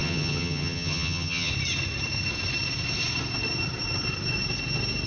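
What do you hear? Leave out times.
Outdoor background noise: a steady low rumble under a thin, steady high-pitched whine.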